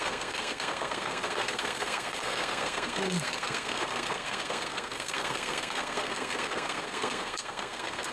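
Steady rain pattering on a car roof, heard from inside the cabin. A brief low hum comes about three seconds in, and a sharp click near the end.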